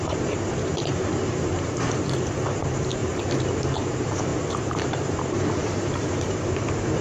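A person chewing raw shrimp sashimi, with wet mouth smacks and short clicks scattered over a steady background hiss. There is a sharper double click about half a second in.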